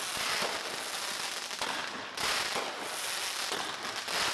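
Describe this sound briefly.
Consumer fireworks going off nonstop at close range.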